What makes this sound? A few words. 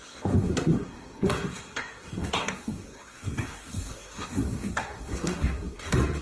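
footsteps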